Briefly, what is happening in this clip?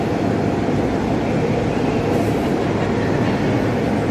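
Steady low rumbling background noise of a large, nearly empty indoor mall atrium.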